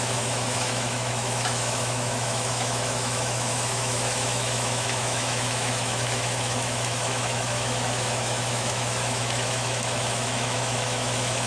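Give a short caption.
Eel pieces frying in a cast-iron skillet, a steady sizzle over a steady low hum.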